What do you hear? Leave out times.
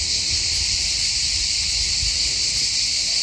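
A dense chorus of summer insects giving a loud, unbroken high-pitched buzz that holds steady throughout.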